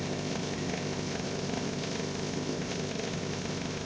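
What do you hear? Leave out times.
Peque-peque long-tail boat motor, a small single-cylinder engine driving a propeller on a long shaft, running steadily at an even pitch while the boat cruises, with water rushing along the hull.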